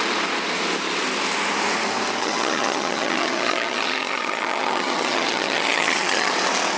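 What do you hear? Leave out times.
A field of dirt-track street stock race cars running under racing power, a continuous engine noise whose pitch rises and falls several times as cars go by.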